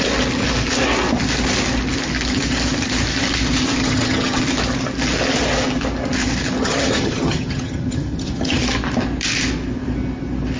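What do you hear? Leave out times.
Screwdriver turning screws back into the plastic back cover of an HP Pavilion all-in-one computer: scattered small clicks and scrapes of metal on plastic.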